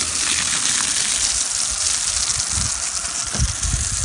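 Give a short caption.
Water spraying from a garden hose onto grass.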